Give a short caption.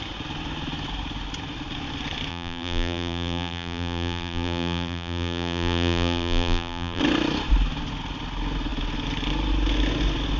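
Enduro dirt bike engine running at low, varying revs while riding a rocky canyon trail, with clatter and knocks from the bike going over rocks.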